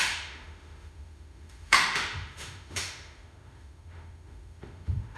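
Sharp knocks and cracks from a wooden stair handrail and its balusters being wrenched loose by hand. One comes just after the start, then a quick run of about four about two to three seconds in, the first of these the loudest.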